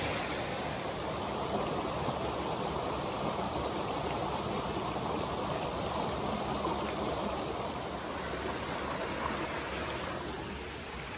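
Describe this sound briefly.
A small rocky stream rushing and splashing over stones, heard close to the water.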